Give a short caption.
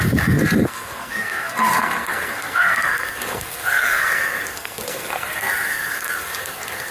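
Birds calling over and over, with scattered sharp clicks and knocks from a metal ladle stirring shrimp as they deep-fry in a pot of oil.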